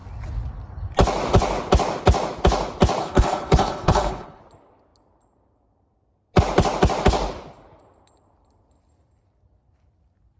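Glock pistol fired in a quick string of about nine shots, roughly three a second. After a pause of about two seconds comes a faster string of four shots. Each shot trails off briefly.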